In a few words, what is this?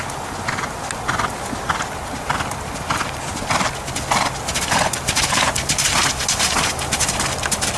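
horse hooves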